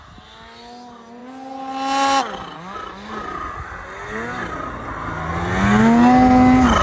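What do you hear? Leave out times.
Snowmobile engine revving, its pitch swinging up and down in repeated quick throttle blips. After a brief dropout it runs louder under steady throttle, pitch swelling and dipping.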